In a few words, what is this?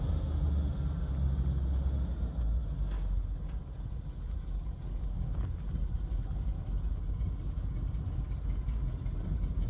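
truck engine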